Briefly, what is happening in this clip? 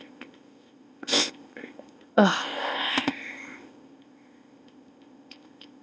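Computer mouse clicks scattered throughout.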